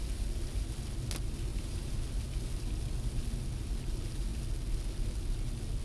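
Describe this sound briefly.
Car driving through rain at about 80 km/h, heard from a dashcam inside the cabin.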